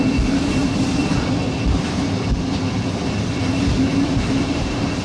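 DE II diesel multiple unit running along the track, heard from inside: a steady engine drone with a thin constant high whine, and low knocks and rumble from the wheels on the rails.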